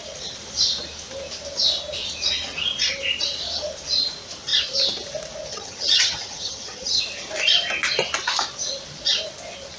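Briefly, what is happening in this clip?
Small birds chirping: many short, high calls in quick, irregular runs.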